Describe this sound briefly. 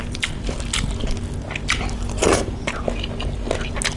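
A person chewing and crunching food close to the microphone, with frequent sharp, crisp crunches and mouth sounds scattered throughout.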